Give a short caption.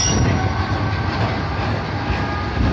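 Diesel freight locomotive approaching and passing.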